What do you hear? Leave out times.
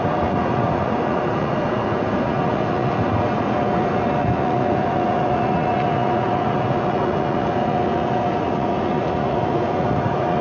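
NJ Transit ALP-46 electric locomotive standing with its cooling blowers and electrical equipment running.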